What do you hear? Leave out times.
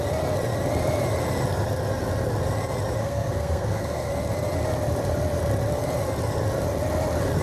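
Kyosho Blizzard SR radio-controlled snowcat driving through snow, heard from a camera mounted on the model. Its electric motor and gearbox give a whine that rises and falls in pitch with the throttle, over a steady low rumble.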